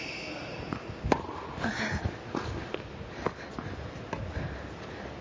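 Tennis rally on an indoor hard court: sharp strikes of racket on ball and ball bounces come about once a second, echoing in the large hall. Right after the first hit comes a brief high squeak of a shoe on the court.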